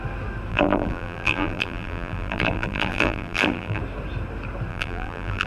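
Scattered clicks and knocks of tools and the metal chassis of a Cisco ISR 4351 router being handled, the loudest a sharp knock about three and a half seconds in.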